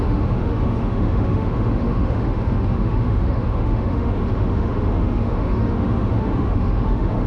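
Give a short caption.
Steady road and engine noise inside a moving car's cabin, deep and even throughout.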